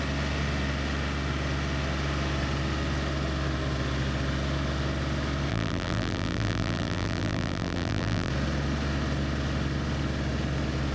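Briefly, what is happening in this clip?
Yanmar EF393T tractor's diesel engine running steadily while it drives a rotary tiller through a flooded rice paddy.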